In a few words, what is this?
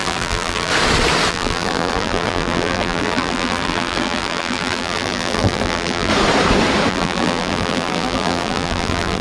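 stream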